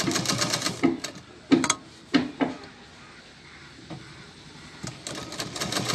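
Sewing machine stitching through fabric in two fast, even runs of needle strokes, one at the start and one from near the end, with a few separate sharp clicks and a short lull between them.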